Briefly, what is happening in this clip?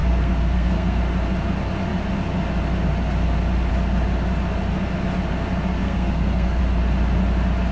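Steady low hum with a faint hiss, unchanging throughout, with no distinct events.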